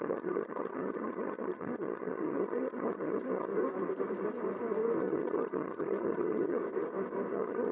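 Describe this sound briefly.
AM radio reception: a steady wash of static hiss.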